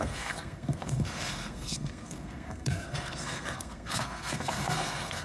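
Paper booklets being handled and shifted on a table: light rustling with a few soft taps and clicks, two sharper ones about three and four seconds in.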